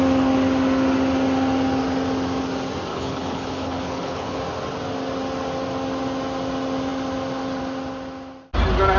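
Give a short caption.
Boatyard travel lift running steadily while hauling out a sailboat: a constant engine-and-hydraulic hum that swells and eases slowly.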